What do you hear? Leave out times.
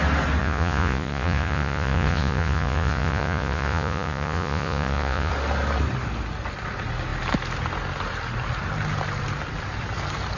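Off-road 4x4's engine revving up and down under load.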